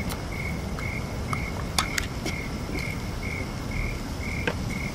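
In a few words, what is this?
cricket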